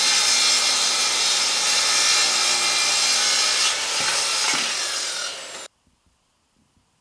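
Festool TS 75 EQ plunge track saw cutting through a walnut panel along its guide rail, then its motor winding down with a falling whine. The sound cuts off abruptly about five and a half seconds in, leaving near silence.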